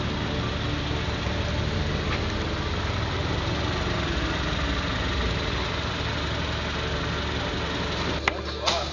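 A 2017 Jeep Renegade's engine running steadily at low revs, with two sharp clicks close together near the end.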